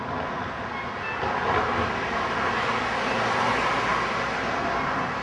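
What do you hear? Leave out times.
Street traffic noise.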